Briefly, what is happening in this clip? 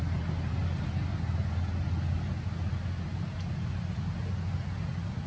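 A steady low rumble with a constant hum, even in level.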